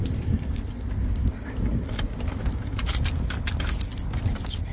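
A bunch of keys jangling and clicking as a key is worked into a front-door lock, over a low rumble.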